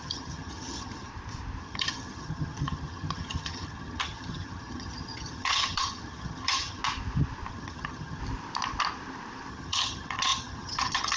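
Slate pencils and thin slate triangles clicking and clacking against each other as they are handled, a string of sharp separate taps, busiest in two clusters in the middle and near the end.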